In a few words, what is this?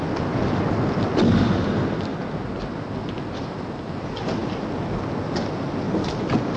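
background noise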